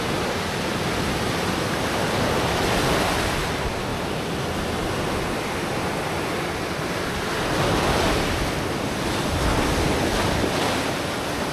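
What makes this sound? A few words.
ocean waves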